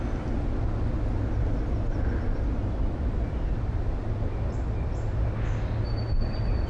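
Steady low background rumble, with a few short high bird chirps and a thin held whistle-like call in the second half.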